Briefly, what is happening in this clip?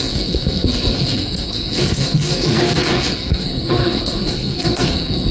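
Russian Blue kittens scuffling and pattering on a textured bath mat as they bat at a feather wand toy: soft irregular taps and rustles with a few sharp clicks, over a faint steady high hiss.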